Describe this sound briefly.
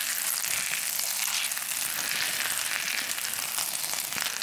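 Butter sizzling and crackling in a frying pan under a slice of egg-topped toast.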